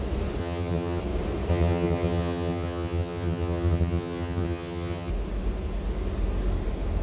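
Steady drivetrain and road noise heard inside the cabin of a moving 2014 Gillig trolley-replica hybrid bus: a low rumble with a faint high whine above it.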